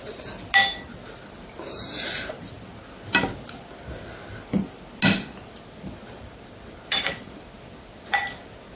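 Metal spoon and fork clinking against ceramic plates as food is scooped up: about six light, separate clinks, the loudest a little past the middle.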